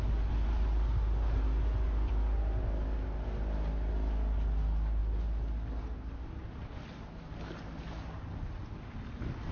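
Boat engine running on the water with the wash of water and wind. The low engine rumble drops away about five and a half seconds in, leaving the noisier splash and wash.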